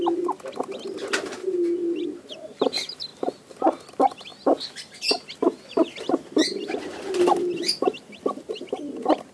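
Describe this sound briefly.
A brooding rooster clucking in short, rapid, repeated clucks.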